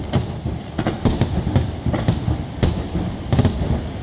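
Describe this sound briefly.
Fireworks display.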